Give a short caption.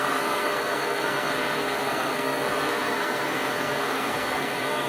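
General-Gorilla CNC router spindle running, its bit cutting grooves into a wooden board: a steady whine made of several fixed tones over a hiss, holding an even pitch and level throughout.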